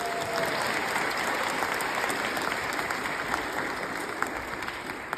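Guests applauding steadily, tapering off near the end.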